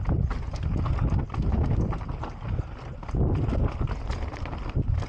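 Mountain bike descending a rough dirt singletrack at speed: tyres rumbling over dirt and ruts, with the bike rattling and knocking irregularly over bumps.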